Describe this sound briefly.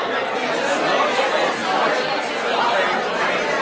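Many overlapping voices of a congregation chatting at once, a steady hubbub of people greeting one another with no single voice standing out.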